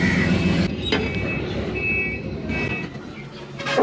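Steady low vehicle rumble that fades out about a second in, with short high beeps repeating in the background, then near the end two sharp metallic clanks from the bare cast gearbox housing being shifted on wooden boards.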